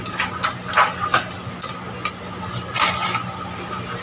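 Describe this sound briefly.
Light clicks and taps of a wooden spatula and a slotted spatula against a stainless-steel pot and a plate, as syrupy candied ginger slices are lifted out and piled up.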